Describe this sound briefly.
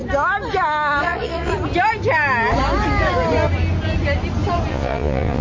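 Several people chattering and calling out in lively, excited voices.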